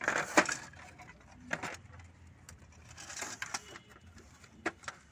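Hard plastic clicks, knocks and scraping from an HP 5820 ink tank printer's housing parts being handled and pried apart, at irregular intervals, the loudest a sharp knock about half a second in.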